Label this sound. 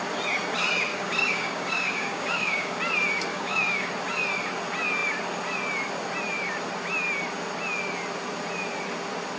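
hawk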